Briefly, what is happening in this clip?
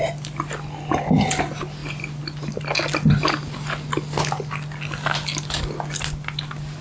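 Close-miked chewing and biting of chocolate candy bars and cake.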